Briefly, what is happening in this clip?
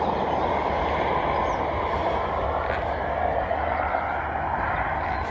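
Tyre and road noise of a passing car fading away, over a steady low rumble.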